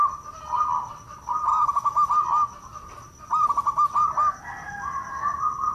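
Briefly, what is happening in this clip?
Zebra dove (perkutut) cooing.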